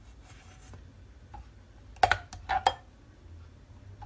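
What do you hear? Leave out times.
Scattered clicks and knocks of cookware: a nonstick frying pan worked with a silicone spatula and moved on a glass-ceramic hob, and a ladle scooping batter from a glass bowl.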